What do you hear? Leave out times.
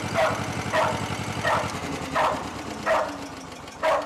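A John Deere 420 tractor's two-cylinder engine running just after being started on its repaired starter.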